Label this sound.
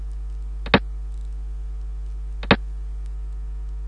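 click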